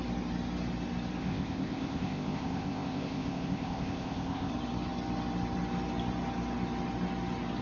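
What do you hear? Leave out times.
Steady low mechanical hum of a saltwater reef aquarium's pumps running, with a faint higher whine held on one pitch.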